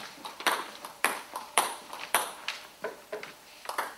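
Table tennis rally: the celluloid ball is struck back and forth, making sharp clicks off the rubber bats and the table top, about two a second.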